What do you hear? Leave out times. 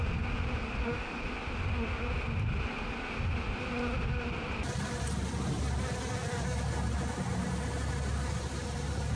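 A honey bee colony buzzing steadily, with many bees in the air around a tree limb that has been pried open to expose the comb.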